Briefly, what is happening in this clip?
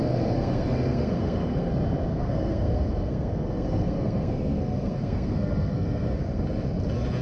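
Yamaha RX two-stroke single-cylinder motorcycle engine running at speed on a top-speed run.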